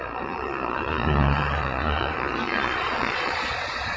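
Road traffic on a wet street: engines running and tyres on wet asphalt, with a vehicle passing close about one and a half seconds in.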